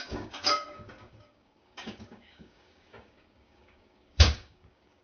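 Kitchen handling noises: a flurry of clattering knocks with brief ringing about half a second in, a few lighter knocks, then a single loud thump shortly before the end, of the kind made by a cupboard door or drawer shutting.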